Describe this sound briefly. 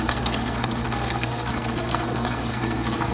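A few clicks as the Atlas lathe's gearing is shifted.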